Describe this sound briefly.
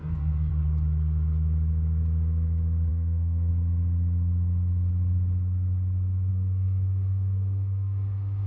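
Volkswagen car's engine and road drone heard from inside the cabin while cruising on a highway.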